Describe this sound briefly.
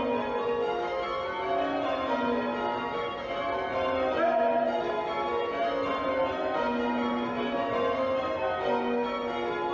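Tower bells being change rung, heard from the ringing chamber below: a steady, even stream of bell strikes whose order shifts from row to row in weaving patterns.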